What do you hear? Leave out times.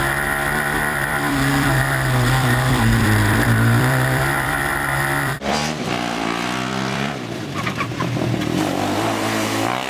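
Formula SAE race car engine revving up and down through tight corners, heard first on board close to the engine.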